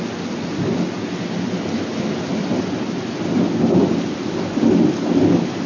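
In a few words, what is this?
thunder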